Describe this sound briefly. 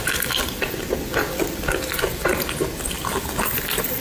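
A person eating steamed snake close to the microphone, biting and chewing with many irregular crunches.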